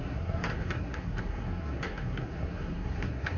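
Vacuum pump motor running with a steady low hum, while the valve knobs of a refrigeration manifold gauge set are handled by hand, giving a scatter of light, irregular clicks.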